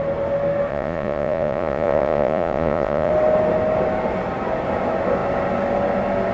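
Tokyu 9000 series train heard from inside a motor car: steady rail and running noise with a traction-motor whine that rises slowly in pitch as the train picks up speed.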